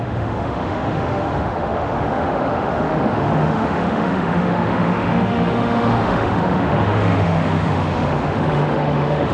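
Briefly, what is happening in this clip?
Busy city street traffic: a steady wash of road noise from passing cars and buses, with an engine hum that shifts in pitch now and then.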